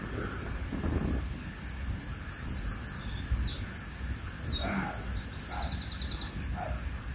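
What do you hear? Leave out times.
A songbird singing at dawn: faint, high, quick chirps and short trills, ending in a fast run of about ten repeated notes. This is the 4:30 am dawn birdsong that woke the camper.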